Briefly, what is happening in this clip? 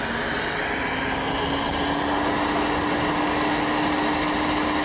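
Hot air rework station blowing on a laptop motherboard while a SOIC-8 BIOS chip is soldered back in place.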